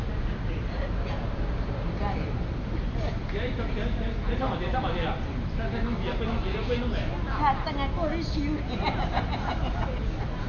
in the Park, A group of old people chatting